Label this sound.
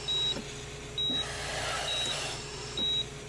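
heart monitor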